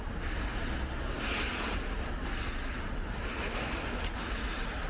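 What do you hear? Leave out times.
Loud, steady rumble of wind buffeting the microphone, mixed with the road noise of a car driving, swelling briefly a few times.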